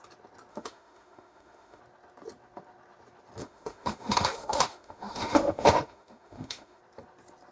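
The plastic housing of a Bosch PSB 550 RE corded drill is handled and worked apart by hand. A few light clicks are followed by a loud cluster of plastic clattering and knocking from about three and a half to five and a half seconds in.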